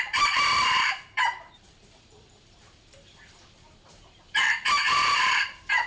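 A red junglefowl rooster crowing twice, about four and a half seconds apart. Each crow is a clipped phrase of about a second and a half: a short opening note, a longer middle and a brief final note.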